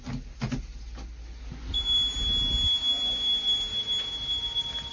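Ignition key switch on a JCB 3DX backhoe loader clicking twice as the key is turned, then the dashboard's warning buzzer sounding a steady high-pitched tone from about one and a half seconds in, with the ignition on before the engine is started.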